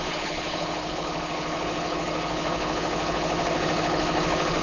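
Subaru Legacy's flat-four boxer engine idling steadily, growing slightly louder toward the end.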